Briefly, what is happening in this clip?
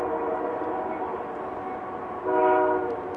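Diesel freight locomotive's multi-chime air horn sounding a chord.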